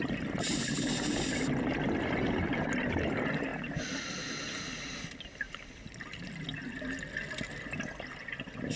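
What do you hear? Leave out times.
Scuba diver breathing through an open-circuit regulator underwater: a short hiss of each inhale through the demand valve.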